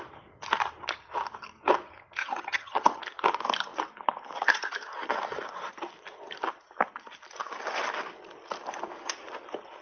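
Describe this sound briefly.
Ice coated thickly in dry matcha powder being bitten and chewed.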